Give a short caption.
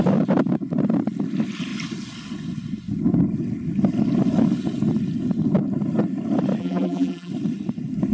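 Wind buffeting the camera microphone.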